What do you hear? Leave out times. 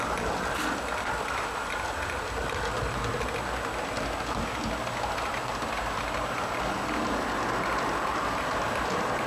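Model steam locomotive running along the layout track, its small electric motor and gears whirring and its wheels clicking over rail joints and turnouts.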